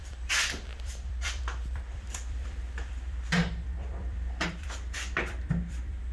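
A door being swung open and footsteps on a vinyl plank floor: a handful of short, scattered knocks and clicks over a steady low hum.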